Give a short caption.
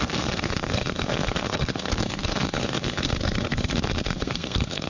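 Fireworks going off on the ground in a sustained barrage.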